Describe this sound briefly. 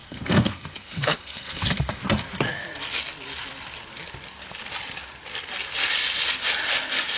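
Clattering knocks as a kayak cart's metal frame and wheels are handled.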